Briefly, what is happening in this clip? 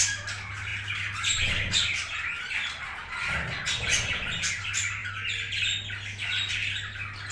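A flock of budgerigars chattering and squawking nonstop, a dense mix of warbling calls and sharp chirps.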